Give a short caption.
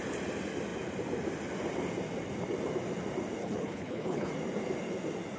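Container wagons of a freight train passing close by: a steady rumble and clatter of steel wheels on the rails.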